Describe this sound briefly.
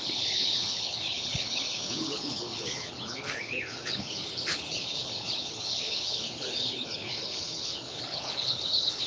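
Many birds chirping and calling in a dense, high twittering chorus, with a few louder sliding calls standing out from it.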